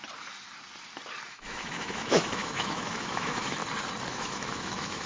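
Chicken gravy sizzling and bubbling in a frying pan, with a spatula scraping against the pan. The sizzle becomes suddenly much louder about one and a half seconds in, with a sharp scrape a little later.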